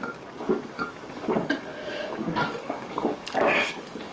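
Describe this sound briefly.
Two people chugging beer from glasses: quiet gulping and swallowing with small clinks and knocks of glass.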